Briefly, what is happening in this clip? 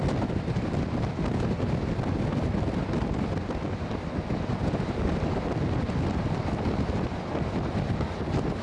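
Steady wind rushing over the microphone, with the road noise and low drone of a car moving at speed.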